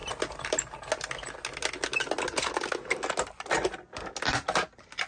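Gemini Mini electric die-cutting machine feeding a die-and-card plate sandwich through its rollers, with rapid fine clicking. A few louder clacks follow near the end as the plates come out.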